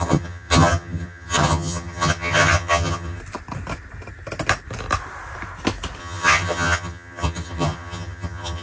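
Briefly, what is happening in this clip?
Makeup packaging (compacts, jars and cases) being handled: scattered sharp clicks and taps as lids and cases are touched, tapped and set down on the table.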